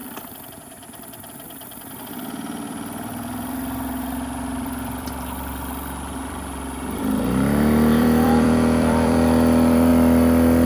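Small outboard motor on a jon boat running at low throttle, then revving up about seven seconds in to a louder, steady, higher-pitched run as the boat gets under way.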